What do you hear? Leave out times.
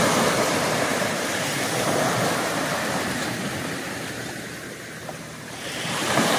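Small sea waves breaking and washing up onto a sandy beach, swelling and easing in repeated surges.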